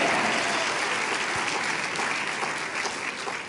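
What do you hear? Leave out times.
A large congregation applauding.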